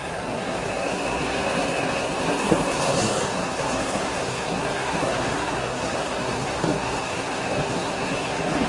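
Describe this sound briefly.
Loaded freight train of tank cars rolling slowly past, steel wheels running on the rail, with a brief high wheel squeal.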